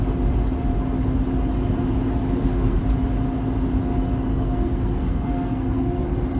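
Semi-truck cab at highway cruising speed: a steady diesel engine drone and low road rumble, with a few unchanging hums held over it.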